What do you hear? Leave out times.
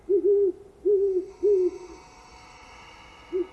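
Owl hooting: two runs of about four short hoots each.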